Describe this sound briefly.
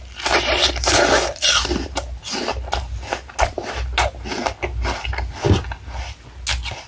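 A person biting and chewing crisp apple: irregular crunches and wet chewing clicks.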